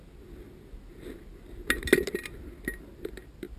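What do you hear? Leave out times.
Rustling of tall dry grass and brush against clothing and gear, with scattered sharp clicks and knocks from handling a plastic airsoft replica and its fittings.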